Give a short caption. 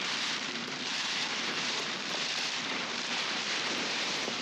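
Large black plastic sheeting rustling and crackling as it is pulled down off a boat's hull, coming in several surges of noise.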